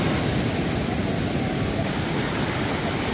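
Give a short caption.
Surf breaking and washing over the sand, with wind on the microphone and voices in the background.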